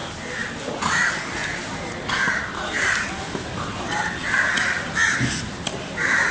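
Crows cawing over and over, harsh calls each lasting under a second, with a few sharp knocks of a knife against a wooden chopping block.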